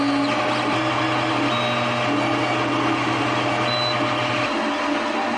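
Creality Ender 3 Pro FDM 3D printer running: its stepper motors whine in shifting pitches, ramping up and down as the print head moves, over a steady low hum that drops out about four and a half seconds in.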